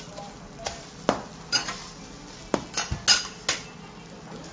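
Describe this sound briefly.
Okonomiyaki sizzling on a steel teppanyaki griddle, with scattered sharp scrapes and taps of flat metal spatulas on the griddle.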